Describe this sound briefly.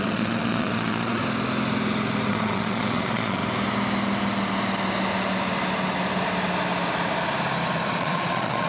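Farm-stock pulling tractor's diesel engine running hard at full load as it drags a weight-transfer sled, a loud, steady engine note with no let-up.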